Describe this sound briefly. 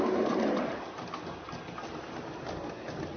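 Gauge 1 model steam locomotive running along its track, a loud steady running noise of motor and wheels.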